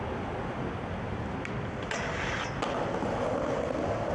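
Skateboard wheels rolling over concrete with a steady rumble. Several sharp clacks of the board cut through it, the loudest about two and three seconds in, followed by a few lighter clatters.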